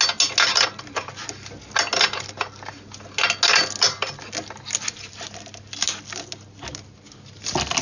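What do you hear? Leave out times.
Hand tools and metal fittings clicking and clinking in irregular clusters as the bolt holding a 125 cc ATV's chain guard is tightened.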